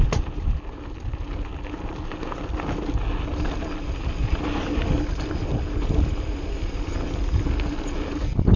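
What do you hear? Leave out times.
Mountain bike descending a dirt trail: wind buffeting the microphone over tyres rolling on dirt, with frequent short knocks and rattles as the bike goes over bumps.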